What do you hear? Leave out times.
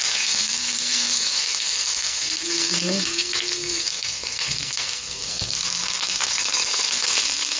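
Eggplant slices sizzling as they pan-fry in hot oil in a nonstick frying pan.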